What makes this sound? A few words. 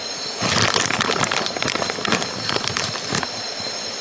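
campfire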